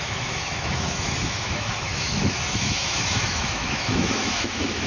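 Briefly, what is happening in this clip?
A distant steam locomotive with its train, a steady hiss over a low rumble.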